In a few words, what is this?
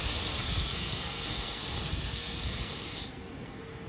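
train air brakes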